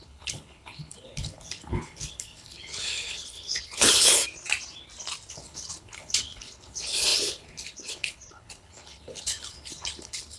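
Two people eating fish head curry and rice by hand: chewing and mouth noises, with small clicks and squelches as fingers mix the rice and curry on steel plates. Louder short noisy bursts come about four and about seven and a half seconds in.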